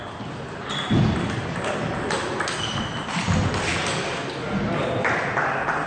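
Table tennis rally: the ball clicking off the paddles and the table in quick alternation, about two hits a second, with voices in the background.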